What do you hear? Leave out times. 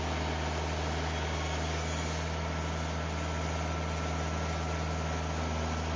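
The four-cylinder Kubota V1505 diesel of a TimberKing 2000 hydraulic sawmill running at a steady speed, with no breaks and only slight changes in its note.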